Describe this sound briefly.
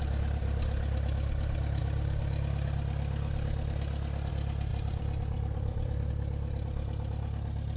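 Airplane engine running with a steady low hum.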